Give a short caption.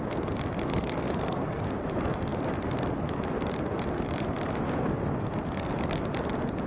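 Steady, loud wind rush buffeting the action camera's microphone while riding along the road, with road noise underneath.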